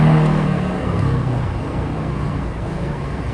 碧雲寺, Hsiao Liouciou Island - In the square
In the square in front of the temple, Traffic Sound
Zoom H2n MS+XY
1 November 2014, 14:47